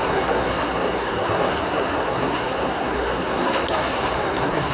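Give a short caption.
Creek current rushing steadily through a riffle.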